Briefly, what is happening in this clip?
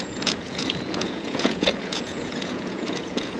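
Carrera Hellcat mountain bike ridden over a rough off-road trail: steady tyre noise on the rough surface, with frequent clicks and rattles from the chain and frame over bumps.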